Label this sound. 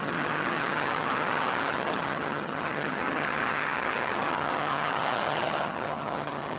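freight train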